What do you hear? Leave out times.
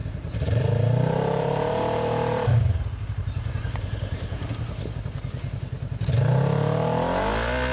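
Rock bouncer buggy's engine revving hard in repeated surges, its pitch rising and falling as it claws up a loose dirt hill, with a few sudden drops where the throttle lets off.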